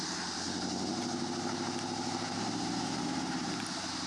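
Straight-piped exhaust of a Chevrolet Silverado 2500HD pickup pulling hard under throttle with a deep, steady drone that swells in about half a second in. The sound drops off sharply near the end as the throttle is let off.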